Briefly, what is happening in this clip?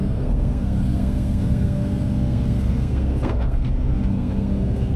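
Case tracked excavator's diesel engine running steadily under load as it digs.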